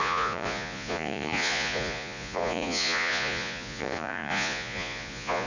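A man breathing hard through a bodyweight exercise, with heavy breathy exhales. Soft knocks of his feet on a rubber floor mat come about every second and a half as he alternates legs in spiderman climbs from a plank.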